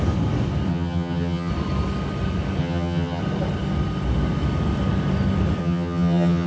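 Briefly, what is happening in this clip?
Train running on rails: a steady rumble.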